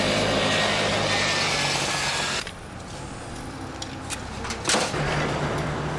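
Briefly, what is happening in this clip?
A truck engine idling with steady low humming tones, mixed with indistinct voices; the sound changes abruptly at several cuts.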